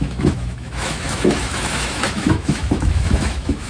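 Paper rustling and crinkling as a cardboard shoe box is opened and its wrapping pulled apart, with a few light knocks from handling the box.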